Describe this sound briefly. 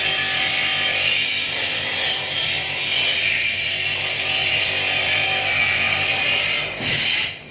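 Bench grinder running with its spinning wheel pressed against a chrome motorcycle mudguard: a steady, high grinding hiss of metal being polished and stripped of rust.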